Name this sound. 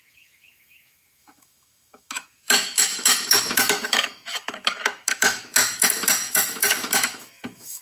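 hammer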